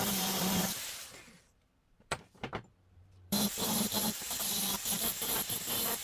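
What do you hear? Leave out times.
Handheld angle grinder working steel bar stock.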